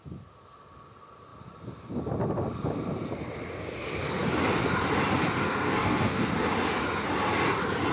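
České dráhy InterPanter electric multiple unit passing over the level crossing: the rumble and rush of its wheels on the rails builds from about one and a half seconds in, is loudest through the later middle, and eases a little near the end.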